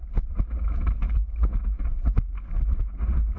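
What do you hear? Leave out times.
Wind buffeting an action camera's microphone as a kitesurfer rides a surfboard at speed, with a constant heavy rumble and the board's rapid, irregular knocks and slaps against the chop.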